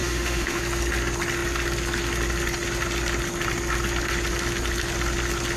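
Microwave oven running with a steady hum, with faint scattered crackles and ticks from an iPhone 6 burning inside it.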